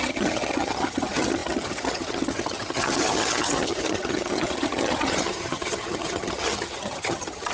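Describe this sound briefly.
Pigeons cooing, with irregular clicks and knocks, like footsteps on debris, throughout.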